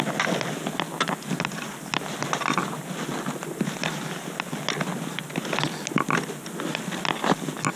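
A hiker's boots and trekking pole on a stony mountain path: irregular sharp clicks and crunches, about three a second, the sharpest one near the end.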